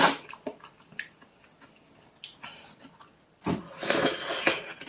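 Close mouth noises of a person eating a spoonful of rice porridge in miso ramen broth: chewing and short breathy bursts, with a few faint clicks in between and a longer patch of eating noise about three seconds in.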